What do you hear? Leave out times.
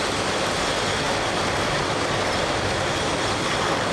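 Steady running noise of a beer bottling line, its conveyors carrying glass bottles, an even din with a faint high whine.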